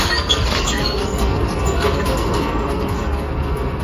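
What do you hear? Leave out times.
Wind buffeting the microphone in a fluctuating low rumble.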